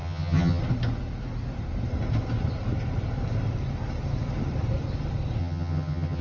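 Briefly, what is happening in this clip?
Diesel engine of a small tracked excavator running steadily, with a few short knocks and scrapes as its bucket digs into railway track ballast.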